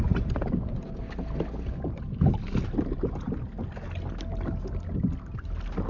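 Irregular knocks and clatter of gear being handled on a fishing kayak, with wind on the microphone; one sharp, louder knock comes about two and a half seconds in.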